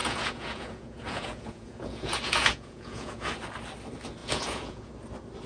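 Chopped romaine lettuce leaves and a paper towel being pressed and turned over by hand to blot the washed lettuce dry: soft, irregular rustling and crinkling, loudest about two and a half seconds in.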